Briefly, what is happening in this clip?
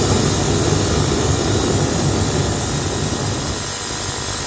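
Bairan STW120P waste-oil burner running on air from an external compressor.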